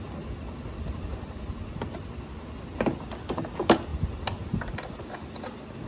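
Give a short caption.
Plastic air-intake ducting and trim in a Porsche 911's engine compartment being handled and fitted back into place by hand: irregular light clicks and taps, with several sharper knocks scattered through.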